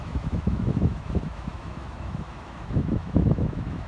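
Wind buffeting the phone's microphone in irregular gusts, a low rumbling that swells about half a second in and again near the end.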